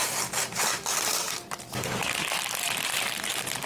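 Plastic film wrapper of a convenience-store sandwich crinkling as it is pulled open by hand, the crackling densest in the second half.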